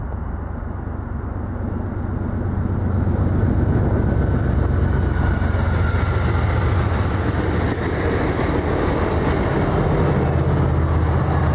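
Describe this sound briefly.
Amtrak Cascades passenger train passing at speed, its EMD F59PHI diesel locomotive drawing Talgo coaches.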